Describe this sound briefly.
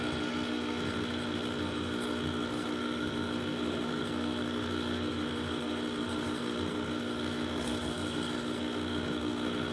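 Steady electrical mains hum and buzz from an old CRT television, an unchanging chord of low tones, with a few faint brief ticks.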